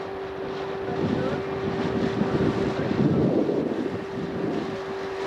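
Motor of a coaching launch running steadily with a constant hum, under wind rumble on the microphone and the rush of water.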